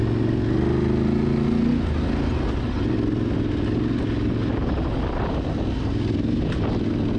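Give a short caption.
Adventure motorcycle engine running steadily at low road speed under light throttle, its pitch rising and falling a little as the rider eases on and off.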